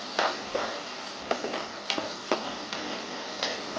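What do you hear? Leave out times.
Vegetables frying in a non-stick pan.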